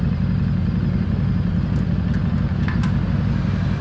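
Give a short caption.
Harley-Davidson Street 750's V-twin engine running steadily under way, a continuous low rumble.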